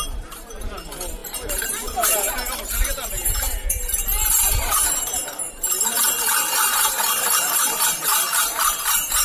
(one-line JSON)
{"title": "Marco Lampis- Mamoiada: after the Parade: voices and bells", "latitude": "40.22", "longitude": "9.28", "altitude": "642", "timezone": "GMT+1"}